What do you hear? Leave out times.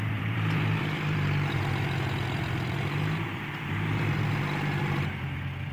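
John Deere tractor's three-cylinder diesel engine working hard, its speed rising and falling again and again as it pulls against the mud.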